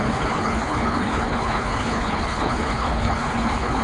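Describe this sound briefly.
Steady room noise: an even low rumble and hiss with a faint steady hum, unchanging throughout.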